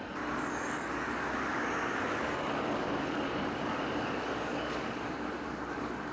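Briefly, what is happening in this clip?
Henschel diesel shunting locomotive's engine running steadily.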